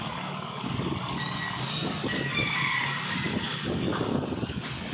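Small motorcycle engine carrying two riders, running close by and then pulling away under throttle, louder from about half a second in.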